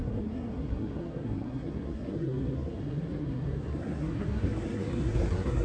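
Wind rushing over an on-ride action camera as a fairground thrill ride swings the rider through the air, mixed with the low rumble of the ride, with a faint hum partway through. The rush grows louder near the end.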